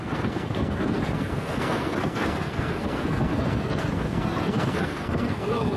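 Strong storm wind gusting and buffeting the microphone, a loud steady rumble that rises and falls.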